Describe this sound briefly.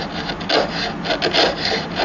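A bench chisel pushed by hand, paring waste wood from a dovetail joint: short, sharp scraping cuts in quick clusters with short pauses between.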